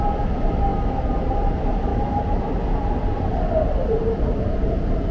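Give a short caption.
Cabin noise of a Guangzhou Metro Line 18 train running through a tunnel.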